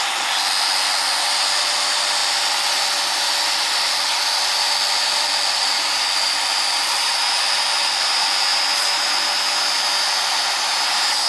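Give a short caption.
Proxxon CNC micro mill milling brass sheet with a small end mill: the spindle motor runs with a steady high whine over the hiss of the cutter chipping the brass.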